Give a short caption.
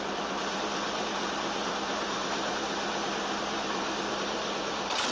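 A 1990 Cadillac Sedan DeVille's V8 idling steadily. Several sharp knocks and clanks come over it.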